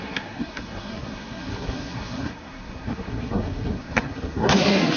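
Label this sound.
gunfire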